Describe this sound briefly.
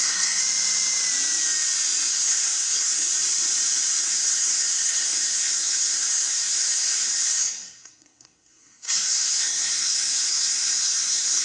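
Cordless drill boring a twist bit down into the steel bearing locking collar of a Massey Ferguson 135 rear axle, to weaken the collar so it can be split off with a chisel.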